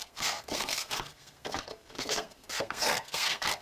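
Scissors cutting through manila file-folder card: a quick, irregular series of snips with the rustle of the card being handled.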